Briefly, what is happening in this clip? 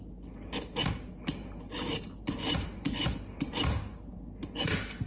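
Vegetable peeler scraping across a ball of ice in repeated short rasping strokes, shaving off fine snow-like flakes.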